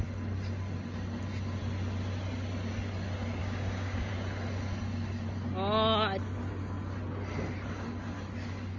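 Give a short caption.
A motor runs with a steady low hum throughout.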